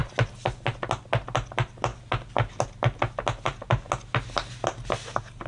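Black silicone push-pop fidget board, fingers pressing its bubbles one after another in a quick, even run of sharp pops, about four or five a second.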